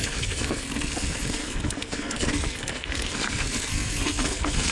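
Mountain bike riding fast down a rocky dirt trail, heard from a camera on the bike. There is a steady wind rumble on the microphone, with frequent small clicks and rattles from the bike over roots and rocks.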